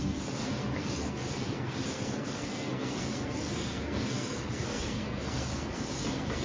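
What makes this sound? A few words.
rubbing pad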